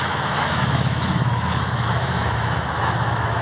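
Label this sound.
engine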